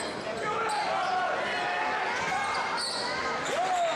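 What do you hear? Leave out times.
Basketball dribbled on a hardwood gym floor during play, with indistinct voices of players and spectators calling out, echoing in a large gymnasium.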